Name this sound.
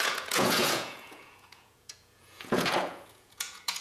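plastic parts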